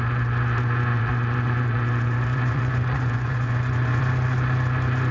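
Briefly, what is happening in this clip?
Legend race cars' Yamaha four-cylinder motorcycle engines running loud onboard: a steady low drone while the cars roll slowly in formation.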